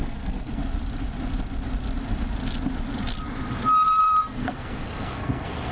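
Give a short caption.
A car driving slowly through a turn, its engine and road noise a steady low rumble heard from inside the cabin.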